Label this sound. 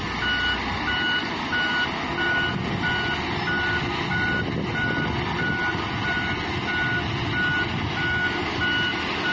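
reversing alarm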